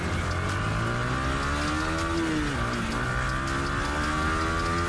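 Yamaha R15 V3's 155 cc single-cylinder engine accelerating from a standstill, its pitch climbing steadily. About three seconds in it dips for an upshift, then climbs again and drops for another shift near the end.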